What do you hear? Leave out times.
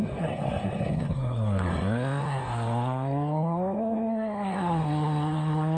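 A Nissan drift car's engine revving up and down over and over, with tyres squealing and skidding as it drifts.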